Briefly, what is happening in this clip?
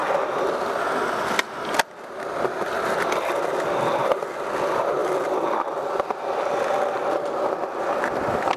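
Skateboard wheels rolling steadily over smooth concrete, broken several times by sharp clacks of the board striking the ground.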